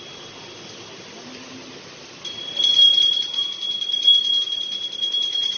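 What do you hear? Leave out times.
Small hand-held puja bell rung rapidly and continuously during evening aarti.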